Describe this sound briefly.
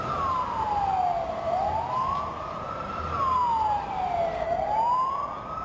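Emergency vehicle siren wailing.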